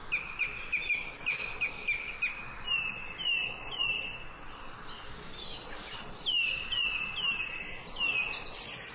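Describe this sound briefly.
Songbirds chirping and singing: runs of short repeated high notes and quick trills, with more than one bird calling at once in places.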